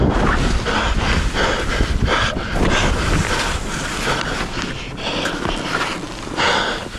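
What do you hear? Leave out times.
Skis hissing and scraping over chopped-up, bumpy snow on a fast descent, with wind buffeting the microphone and the skier breathing hard.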